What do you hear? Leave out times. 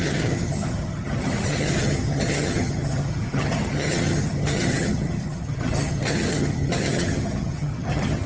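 Freight train of autorack cars rolling past close by: a steady low rumble with a running clickety-clack of steel wheels over rail joints.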